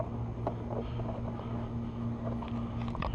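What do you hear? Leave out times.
Scattered clicks and knocks from gear and movement at a body-worn camera, over a steady low hum.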